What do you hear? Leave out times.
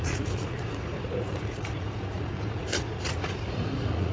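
Small clicks and handling noises from headlight wiring and plastic connectors being worked by hand.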